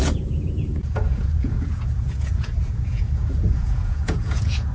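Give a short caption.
Fabric of a mesh car window cover rustling and rubbing as it is handled and pulled over a door frame.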